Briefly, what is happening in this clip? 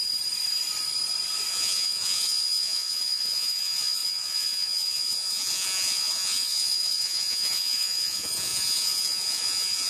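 Container flatcars of a JR Freight train (Koki 104 and Koki 107 wagons) rolling steadily past at speed. The wheels give a continuous rumble and hiss, with a steady high-pitched squeal and occasional clicks over rail joints.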